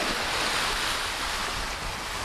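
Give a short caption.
Sea surf breaking and washing up a sandy beach, with wind buffeting the microphone.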